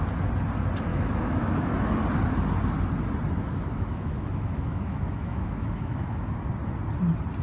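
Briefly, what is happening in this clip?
Steady city road traffic noise, rising and falling gently as vehicles pass.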